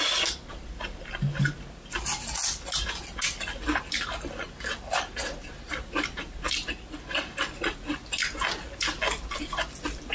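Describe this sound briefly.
Close-miked eating sounds of people chewing chewy canned whelk and spicy bibim noodles with water parsley pancake: a steady run of small wet smacks, clicks and crunches.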